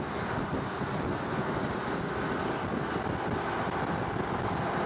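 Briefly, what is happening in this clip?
A longtail boat's engine running steadily while under way: a loud, even drone with a thin, high whine that wavers a little in pitch.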